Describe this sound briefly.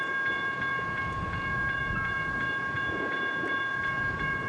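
Railroad crossing bell ringing continuously, a steady metallic tone.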